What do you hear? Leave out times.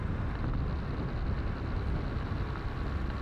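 Engine and tyre noise of a car heard from inside its cabin while it drives slowly through town: a steady low rumble with some wind on the microphone.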